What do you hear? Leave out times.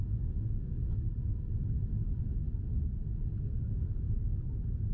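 Steady low rumble of engine and airflow noise inside a Boeing 747-8's cabin in flight, with a faint steady hum running through it.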